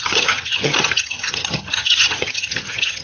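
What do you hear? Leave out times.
Close-miked mouth sounds of a person chewing crispy honey-glazed fried chicken: a steady run of small crackles and wet clicks.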